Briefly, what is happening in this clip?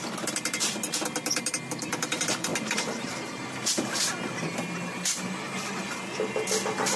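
Metal clatter from handling sheet steel in a manual sheet-metal folding machine: rapid trains of rattling clicks and knocks in several bursts.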